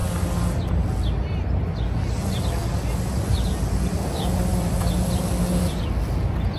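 Small birds chirping in short repeated notes over a steady low rumble of city background noise.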